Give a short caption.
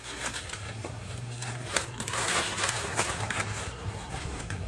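Newspaper being crumpled and rustled by hand and stuffed into a metal chimney charcoal starter, an irregular crackling paper noise.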